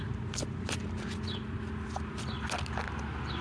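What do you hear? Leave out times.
Tarot deck being shuffled by hand, cards giving scattered light clicks and taps throughout, over a low outdoor background with a few soft swells of noise.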